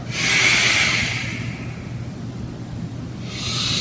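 A man breathing audibly and forcefully through paced cat-cow movements: one long breath of about a second and a half, then another starting near the end. The breaths are deliberate and quick, to build body heat.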